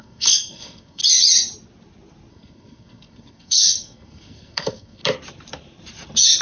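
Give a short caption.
Paintbrush strokes scratching across paper: four short, quiet scrapes.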